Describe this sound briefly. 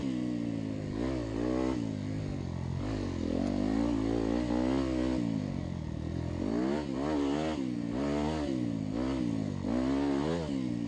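Several motorcycle engines revving up and down over and over, their pitches rising and falling and overlapping, as on a busy riding track, with some clatter.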